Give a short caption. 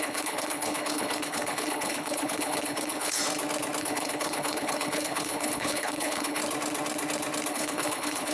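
HIGHTEX automatic pattern sewing machine stitching a holster piece held in a template clamp: a rapid, even run of needle strokes over a steady motor hum.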